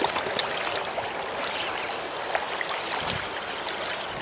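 A stream running steadily over a shallow, stony bed: an even rush of water.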